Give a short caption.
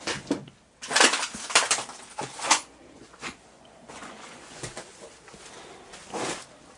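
Footsteps crunching and scuffing over debris in irregular steps.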